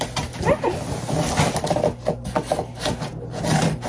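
Scissors cutting into a cardboard shipping box: a run of irregular snips, the blades going through easily.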